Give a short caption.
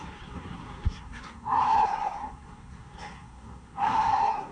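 A rock climber's loud, voiced exhalations with effort on a hard route.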